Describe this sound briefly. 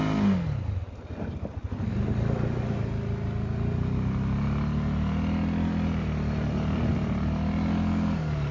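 Small motor vehicle's engine running under way, its pitch rising and falling as the throttle is opened and eased, with four brief drops in sound where it comes off the throttle.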